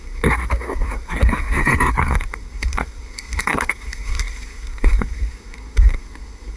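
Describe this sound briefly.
Footsteps and rustling of someone walking along a leaf-littered forest trail and pushing through brush, with camera handling noise and a constant deep rumble on the microphone.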